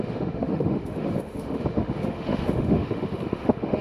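Jet engines of a Boeing 747-400 freighter rumbling as it rolls along the runway, a loud, ragged noise heaviest in the low range.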